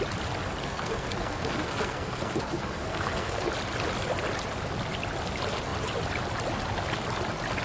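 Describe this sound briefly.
Small waterfall splashing steadily into a rocky pool, an even rush of falling water with a few brief louder splashes.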